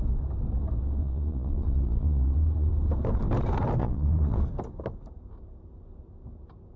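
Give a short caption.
Car driving noise picked up by a dashcam inside the cabin.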